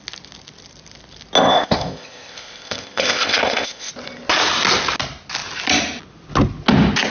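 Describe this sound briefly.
A fast-cut series of kitchen handling sounds during steak cooking: repeated thunks, knocks and clinks of utensils and cookware on a counter, broken by two stretches of steady sizzling from the pan.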